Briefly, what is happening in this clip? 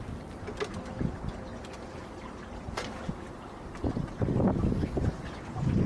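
Wind buffeting the microphone in gusts, three of them louder, over the steady wash of water along the hull of a small sailboat under sail.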